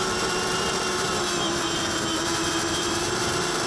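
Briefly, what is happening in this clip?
FPV quadcopter's electric motors and propellers whining at speed.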